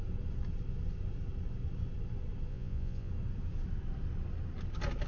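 Steady low road and engine rumble inside a moving car's cabin, with a few short clicks near the end.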